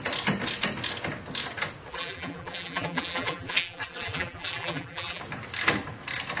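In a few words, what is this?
ratchet wrench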